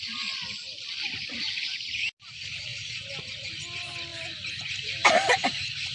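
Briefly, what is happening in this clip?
Dense, steady chirring of insects fills the high range, with faint voices underneath.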